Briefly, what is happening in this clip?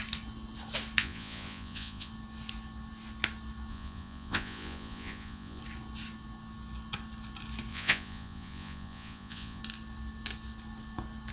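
Diamond painting drill pen tapping resin drills onto the canvas.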